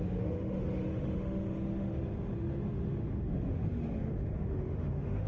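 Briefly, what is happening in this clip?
Sprint car's V8 engine at racing speed, heard up close from a camera mounted on the car.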